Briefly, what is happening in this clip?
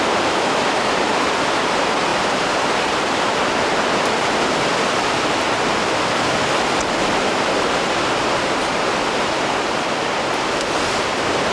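Steady rushing of sea surf below a sea cliff, an even wash of noise with no breaks.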